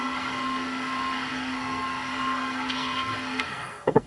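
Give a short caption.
Powermatic wood lathe running with a steady motor hum while a turning tool cuts a spinning PVC pipe fitting down to size.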